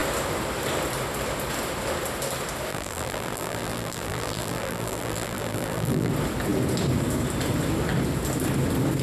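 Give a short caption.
Steady rain falling, with drops ticking close by, and low thunder rumbling.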